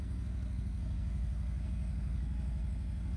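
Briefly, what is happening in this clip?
Harley-Davidson Milwaukee-Eight 114 V-twin idling steadily after a cold start. It breathes through a Fuel Moto stainless 2-1-2 header and Jackpot Hi Roller mufflers with the dB killer inserts removed.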